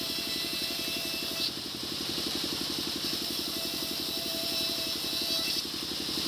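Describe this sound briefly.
Vertical band saw ripping mahogany slabs: the mill's drive runs with a steady, fast-pulsing drone under the hiss of the blade in the wood. A short whine comes and goes several times as boards pass through the blade.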